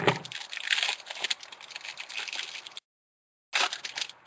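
Foil wrapper of a trading card pack crinkling and tearing as it is opened by hand, a dense crackling. The sound cuts out completely for under a second about three seconds in, then the crinkling resumes.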